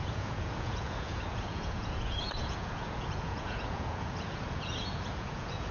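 A single sharp click of a putter striking a golf ball about two and a half seconds in, over steady low wind noise on a clip-on microphone, with birds chirping now and then.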